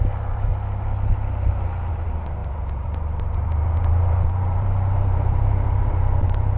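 The Continental O-470 flat-six engine of a 1957 Cessna 180 running at run-up power during the pre-takeoff propeller check. Heard from inside the cabin as a steady low drone.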